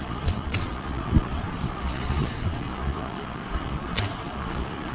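Four sharp computer keyboard keystrokes, a pair about half a second in and two more spaced out later, over a steady low background hum.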